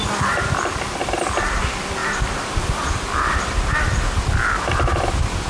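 Bird calls: a series of short calls about once a second, over a low rumble.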